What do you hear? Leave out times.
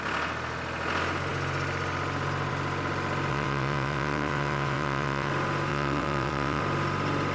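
Small DC hobby motors of a cardboard model combine harvester running with a steady hum.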